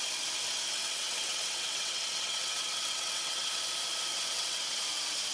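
BMW M62 V8 engine idling as brake cleaner is sprayed at the throttle body gasket, with a steady, dense running noise. The idle changes as the cleaner is drawn in, which marks the throttle body gasket as leaking vacuum.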